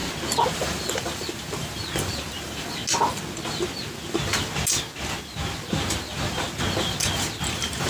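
Crunching and chewing of raw green mango slices, with sharp crisp crunches, the loudest about a third of the way in and just past halfway. Chickens clucking in the background throughout.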